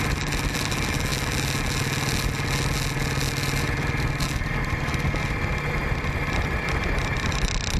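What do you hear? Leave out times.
Motorcycle engine running steadily on the move, with heavy wind rush over the microphone and road noise.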